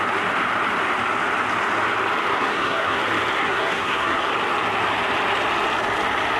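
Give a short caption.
Meltem C-120 walnut hulling machine running: a load of fresh walnuts churning against its grated steel drum under a water spray as its motor-driven blades strip off the green hulls, giving a steady, even noise.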